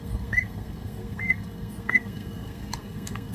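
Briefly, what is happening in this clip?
Primer bulb on a small two-stroke brushcutter's carburettor being pumped by hand.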